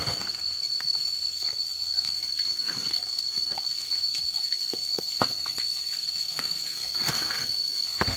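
Footsteps and scattered rustles over a steady high-pitched whine.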